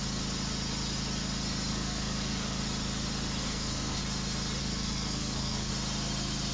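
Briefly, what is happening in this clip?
Wood-Mizer LT15 band sawmill cutting through a hard maple log: the mill's motor running steadily under load while the blade hisses through the wood.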